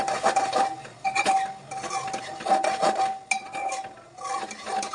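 Metal kitchenware clinking and scraping in quick, uneven knocks, like steel utensils against steel dishes, over a steady high ringing note that breaks off a few times.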